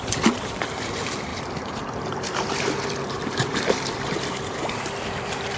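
Hooked cutthroat trout splashing at the surface and water sloshing as it is drawn toward a landing net, with many short, sharp splashes and drips.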